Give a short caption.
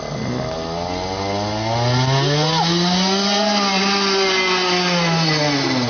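Small dirt bike's engine riding past.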